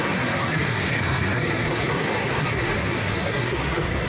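A voice talking under a steady, dense hiss.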